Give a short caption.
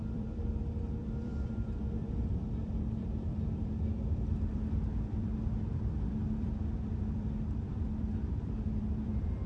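Steady road and tyre rumble of a car cruising at highway speed, heard from inside the cabin, with a steady low hum.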